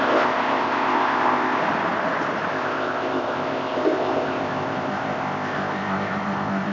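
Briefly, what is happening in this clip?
Road traffic: a steady rush of passing vehicles.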